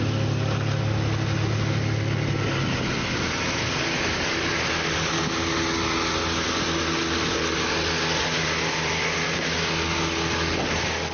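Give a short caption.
Small aluminium boat under way at speed: its outboard motor runs steadily under the rush of water along the hull and wind on the microphone.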